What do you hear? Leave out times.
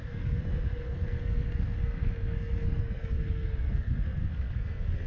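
Wind buffeting the microphone of a camera moving with an electric unicycle rider.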